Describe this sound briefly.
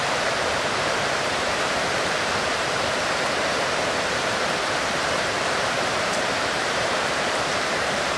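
Heavy rain falling in a dense, steady hiss that does not change.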